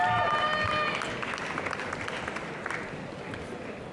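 Scattered audience applause with a few faint cheers for a graduate crossing the stage, fading away over the first couple of seconds.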